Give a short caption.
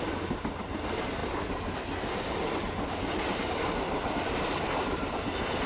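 Blue Indian Railways express coaches passing at speed close by: a steady rumble with wheels clattering over the rail joints.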